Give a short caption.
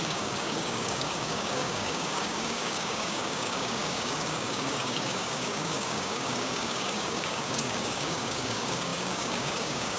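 Steady, unchanging rain-like hiss, brightest in the high range, serving as the masking bed of a subliminal affirmation track.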